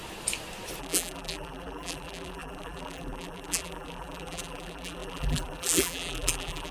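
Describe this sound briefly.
Eating rice and curry by hand from a steel plate: scattered soft clicks, smacks and chewing sounds, with fingers tapping and scraping on the plate and a few louder knocks.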